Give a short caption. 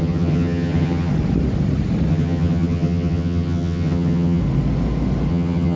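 Steady engine and road noise from a vehicle driving through city streets at night, with other cars and motorbikes passing.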